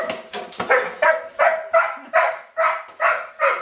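A dog barking over and over in quick, even succession, about two to three barks a second.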